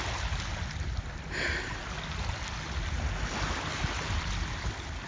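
Wind buffeting the microphone in a steady low rumble, over small waves washing onto a pebbly shore, with a brief hiss about a second in.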